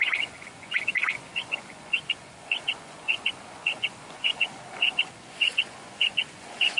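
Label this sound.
dog beeper collar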